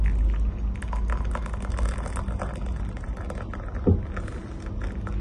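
Water poured in a thin stream from an electric kettle into a ceramic mug: a faint, crackly trickle and splash. There is one soft thump a little past halfway.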